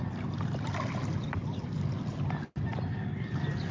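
Calm sea lapping gently against shoreline rocks, a steady low wash of small waves. A single brief sharp click rises above it about one and a half seconds in, and the sound cuts out for an instant shortly after.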